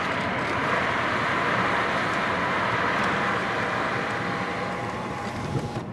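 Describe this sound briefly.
Steady road noise of a moving car, a rushing of tyres and wind heard from inside the car.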